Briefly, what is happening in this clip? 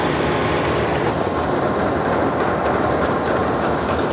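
Compact tractor running with a 1st Products Seedavator working the turf: a steady mechanical clatter with many fast clicks from the attachment's shaking slicer tines and spiked rollers.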